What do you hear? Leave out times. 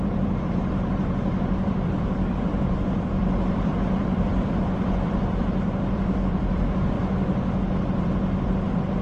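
Farm tractor engine running steadily at constant speed with a steady hum, driving a hay baler.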